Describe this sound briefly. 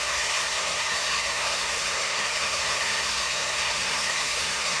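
A home-movie film projector running: a steady motor whir with a fast, fluttering low pulse under a constant hiss.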